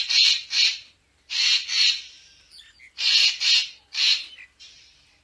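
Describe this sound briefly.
Racket-tailed treepie calling: a long run of short, harsh calls, repeated in tight clusters of two or three.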